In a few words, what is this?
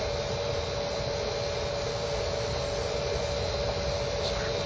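hum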